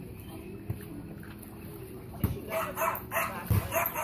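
Yorkshire terrier yapping, a quick run of short barks starting about halfway in, with a couple of dull thumps among them.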